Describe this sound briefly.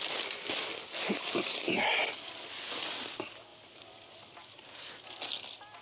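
Footsteps crunching irregularly through dry forest-floor litter.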